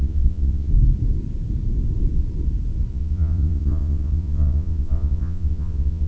Chapel Fields, Helperthorpe, Malton, UK - moving away thunderstorm ...
moving away thunderstorm ... xlr SASS on tripod to Zoom F6 ... dogs ... ducks ... voices in the background ...
26 June 2020